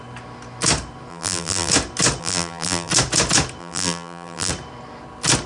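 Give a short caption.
Smith-Corona Coronet Super 12 electric typewriter being typed on: quick runs of sharp key strikes.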